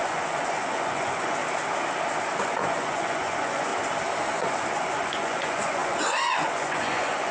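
Steady background rush with a few light clicks as the ceiling fan's motor and downrod are handled. About six seconds in comes one short, loud squeak that rises and falls in pitch.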